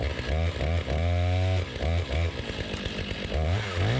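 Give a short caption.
Chainsaw on an Alaskan chainsaw mill, started after a string of short strokes.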